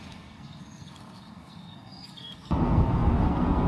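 Low, quiet background with a few faint high chirps. Then, near three seconds in, a sudden loud rumble of wind buffeting the microphone.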